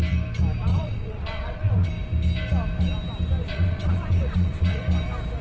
Taipei, Taiwan - Protest
Proposed by the masses are gathering in, Sony PCM D50 + Soundman OKM II
Taipei City, Taiwan, 18 August 2013